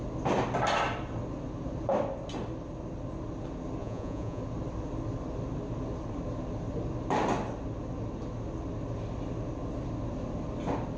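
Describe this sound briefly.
Kitchen knife chopping on a wooden cutting board.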